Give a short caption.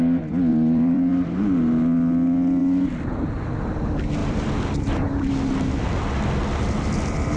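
Dirt bike engine accelerating through the gears, its pitch climbing and dropping at each upshift.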